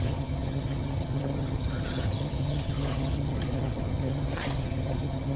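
Steady low rumble and hum of background noise, with a single sharp clack about four and a half seconds in as the corrugated RV sewer hose and its fitting are handled.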